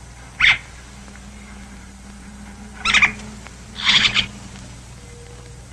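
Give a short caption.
A series of short, sharp animal calls, about eight of them at irregular intervals, some coming in quick double or triple bursts, over a steady low hum.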